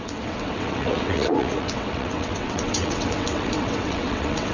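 Steady hiss of termiticide solution being pumped through a brass injector lance into a wall, with one brief louder sound about a second in.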